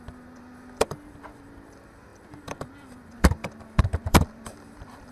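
Computer mouse and keyboard clicks close to the microphone: a few single clicks, then a quick cluster of louder clicks and knocks about three and a half seconds in, over a low steady hum.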